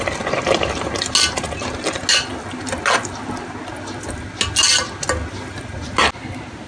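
Metal spatula stirring wet vermicelli in a metal cooking pot, knocking and scraping against the pot about six times.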